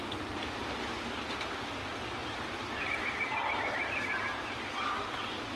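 A steady outdoor hiss with an animal call about three seconds in that lasts around a second and a half, and a shorter, fainter one about five seconds in.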